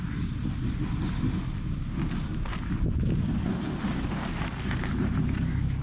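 Wind buffeting the camera's microphone: a steady low rumble with a brief louder bump about two and a half seconds in.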